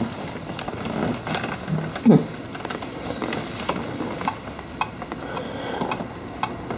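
Two cats grooming and tussling at close range: soft fur rustling and scattered small clicks, with one brief, louder voice-like sound about two seconds in.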